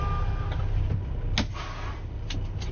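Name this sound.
backup alarm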